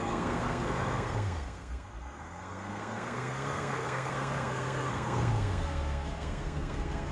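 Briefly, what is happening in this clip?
Land Rover Defender's 2.0-litre four-cylinder diesel engine pulling the SUV through deep mud ruts.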